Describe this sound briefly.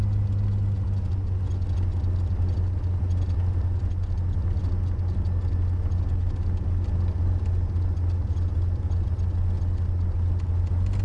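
Single-engine light aircraft's piston engine running at low power while taxiing, a steady low drone heard from inside the cockpit.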